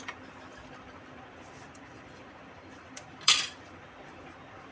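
Stainless steel spoon and dishes clinking as food is served: a few light clicks at the start, then one sharp metallic clink about three and a half seconds in, with a brief ring.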